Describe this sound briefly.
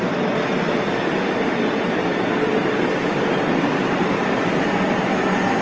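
Manila LRT Line 1 third-generation light rail trains running through the station: a steady rumble of wheels and running gear.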